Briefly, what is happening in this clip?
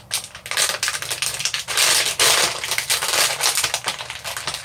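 Clear plastic bag crinkling and crackling in irregular bursts as a small ornament is unwrapped from it by hand.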